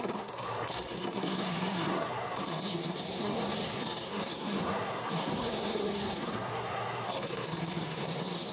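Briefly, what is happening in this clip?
Wood lathe spinning a walnut burl blank while a hand-held turning tool cuts it, a rough, uneven cutting noise.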